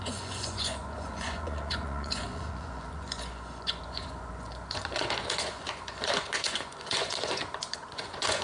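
Mouth chewing crunchy potato chips, with short crackly crunches that come thicker and louder from about halfway through, over a low hum that fades out around the middle.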